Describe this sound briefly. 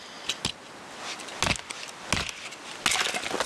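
A fixed-blade knife struck down into thin split sticks resting on a log to split them into kindling.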